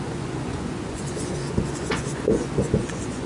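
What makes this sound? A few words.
marker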